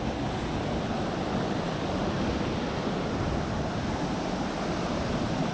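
A waterfall's falling water rushing steadily.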